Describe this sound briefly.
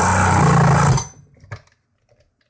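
Makita DJR183 cordless one-handed reciprocating saw cutting through thick wood with embedded nails and drywall screws, working hard and bogging down as the nails grab the blade.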